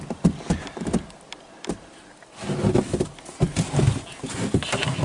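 Irregular knocks and footsteps of boots on a wooden cabin deck, pausing into quiet for about a second near the middle before starting again.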